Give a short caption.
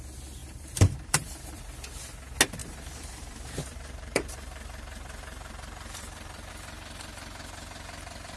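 Fiat Ducato 2.5 TDI four-cylinder turbodiesel engine idling steadily.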